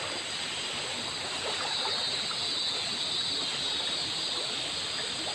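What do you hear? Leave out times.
Shallow river flowing steadily over a rocky bed, with a few small splashes of water being moved by hand.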